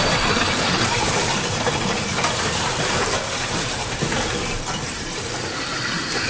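A dense rushing noise like gushing water, part of a live experimental sound performance, slowly fading toward the end.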